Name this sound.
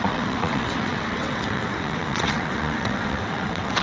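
street traffic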